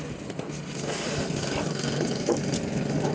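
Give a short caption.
A small engine running steadily.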